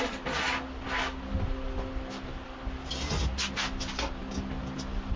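A welded steel battery bracket scraping across a concrete floor and knocking against a hanging Tesla battery module: a few short scrapes, then a run of sharp clicks and knocks about two and a half to three and a half seconds in, over a low steady hum.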